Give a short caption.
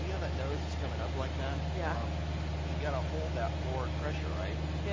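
Piston engine and propeller of a light training aircraft running at full throttle, a loud steady drone heard from inside the cockpit.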